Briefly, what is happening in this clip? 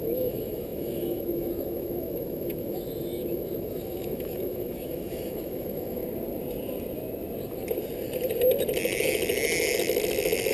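A small fishing boat's motor running steadily.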